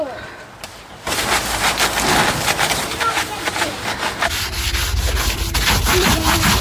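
A Dishmatic soap-dispensing brush scrubbing a soapy plastic wheelie bin, in quick back-and-forth strokes. The scrubbing starts about a second in.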